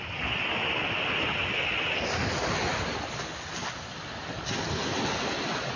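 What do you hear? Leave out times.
Small waves breaking and washing up a sandy beach.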